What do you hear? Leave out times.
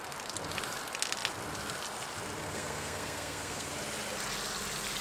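Water spraying from a truck camper's outdoor shower hand sprayer onto bare feet and gravel, a steady hiss.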